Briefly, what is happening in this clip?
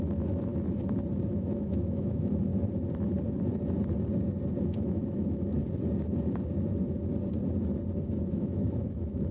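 Airbus A320neo jet engines at takeoff power, heard from inside the cabin over the wing during the takeoff roll.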